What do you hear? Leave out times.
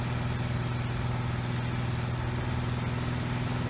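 Cessna 180 Skywagon's six-cylinder Continental O-470 engine and propeller running steadily in flight, a constant low hum heard from inside the cockpit.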